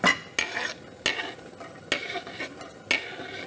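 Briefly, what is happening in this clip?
A utensil scraping and knocking against a frying pan as chopped onion and garlic go into heated oil and are stirred, with a light sizzle of frying.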